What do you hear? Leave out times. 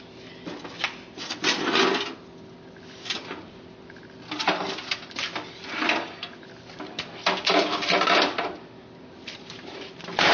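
Loose broken pieces rattling inside a CRT monitor's case as it is lifted, carried and set down on concrete, in several separate bursts.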